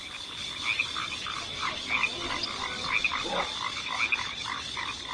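Frogs croaking in a chorus: many short croaks, several a second and irregular, over a thin steady high tone.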